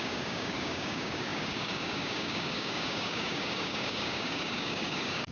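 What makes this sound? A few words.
water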